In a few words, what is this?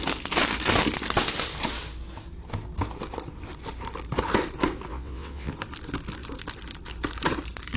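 plastic wrapper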